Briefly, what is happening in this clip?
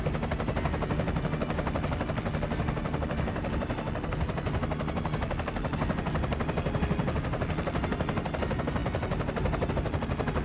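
Helicopter rotor and engine noise, steady and loud throughout.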